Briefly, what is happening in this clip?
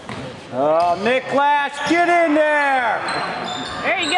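Spectators in a school gym yelling during basketball play.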